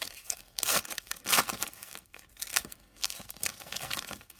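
Foil wrapper of a trading card pack being torn open and crinkled by hand: a run of irregular crackling tears and rustles, loudest about one and a half seconds in.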